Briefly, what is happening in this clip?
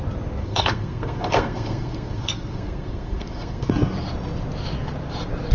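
Scattered metallic clinks and knocks of a four-way lug wrench working the lug nuts off a car's front wheel.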